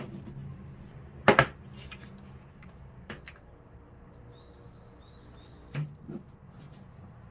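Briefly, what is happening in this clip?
Metal-cased supercapacitors set down on a wooden desk and knocking against each other as they are packed into rows.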